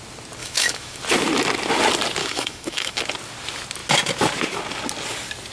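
Plastic zip-lock bag and other plastic packaging crinkling as they are handled and put down, with sharp crackles about a second in and again about four seconds in.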